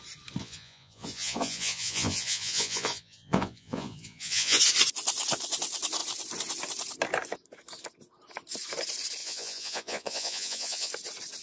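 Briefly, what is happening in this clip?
Steel wire brush scrubbing the wet, rusty steel blade of a butcher's slicer in quick back-and-forth strokes, scraping off loosened rust. The scrubbing comes in several runs with short pauses between them.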